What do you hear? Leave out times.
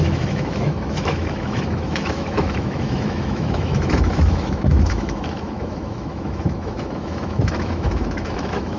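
Small fishing boat's engine running steadily.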